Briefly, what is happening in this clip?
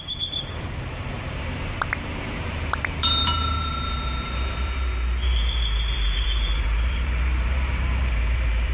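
Hino 500 dump truck's diesel engine running with a steady low rumble as the truck manoeuvres.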